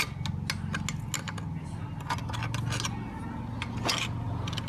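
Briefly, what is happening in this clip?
Ground crumbs being scraped out of the open barrel of a hand-fed meat grinder with a spoon and a stick.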